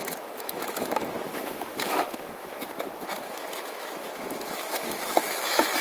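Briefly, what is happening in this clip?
Steady rushing noise with scattered crackles and clicks from a smoking campfire, as a foil packet is raked and lifted out of the coals with a stick and gloved hand.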